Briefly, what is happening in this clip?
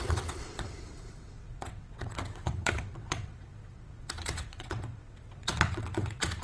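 Computer keyboard typing: irregular keystroke clicks, some in quick clusters.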